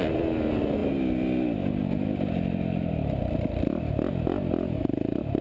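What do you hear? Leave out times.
Yamaha YZ250F four-stroke single-cylinder motocross engine, heard from a helmet camera while the bike is ridden hard round a dirt track. The revs rise and fall again and again as the rider opens the throttle, shifts and backs off.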